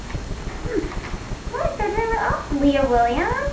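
A woman's voice in short, high, sliding utterances from about one and a half seconds in, over a low steady hum.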